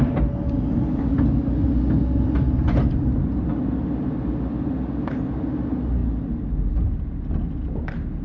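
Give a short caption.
Kobelco hydraulic excavator's diesel engine running steadily under load while it digs.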